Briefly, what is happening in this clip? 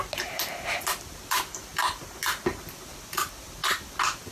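Fingers poking into sticky, freshly made slime, giving its poke noise.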